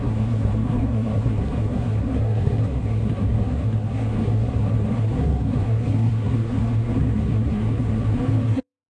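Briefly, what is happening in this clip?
John Deere C670 combine harvester working through rapeseed, heard from inside its cab.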